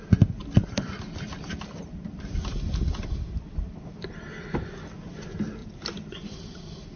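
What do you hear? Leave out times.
Handling noise around a furnace gas valve: scattered clicks, taps and scrapes.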